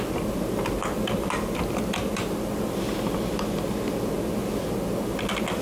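Computer keyboard typing: a slow, irregular run of single keystrokes, about nine in all, with a few quick taps together near the end, against near silence.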